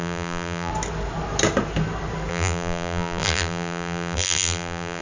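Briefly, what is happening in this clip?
A few sharp plastic clicks as a flip-top lid snaps shut on a plastic salt container.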